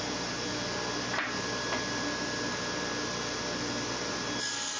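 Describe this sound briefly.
Table saw with a thin-kerf 7 1/4-inch blade running steadily and crosscutting pallet-wood boards to length.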